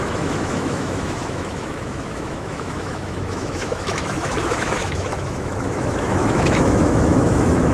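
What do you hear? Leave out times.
Ocean surf on a beach.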